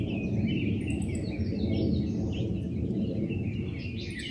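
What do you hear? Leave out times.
Several small woodland birds chirping and singing in overlapping short phrases, over a steady low rumble.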